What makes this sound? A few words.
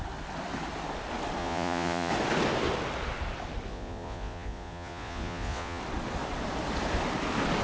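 waves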